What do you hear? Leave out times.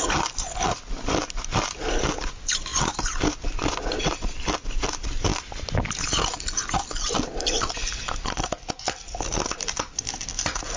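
Thin ice sheets bitten and chewed close to a clip-on microphone: a dense, unbroken run of sharp crunches and cracks.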